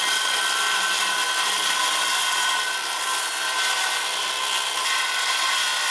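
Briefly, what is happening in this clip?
DeWalt cordless circular saw cutting a grooved ceiling panel.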